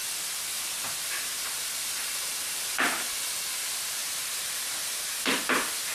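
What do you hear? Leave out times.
Metal food cans knocking as a toddler sets them down on a wooden floor and a pantry shelf: about ten short, sharp knocks at uneven intervals, some in quick pairs, over a steady hiss.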